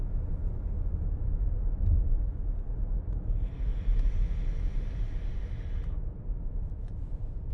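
Steady road and engine rumble inside a moving car's cabin. About three seconds in, a hiss lasting nearly three seconds as an e-cigarette is fired and drawn on.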